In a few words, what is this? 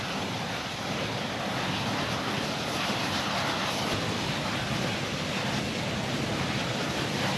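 gas fire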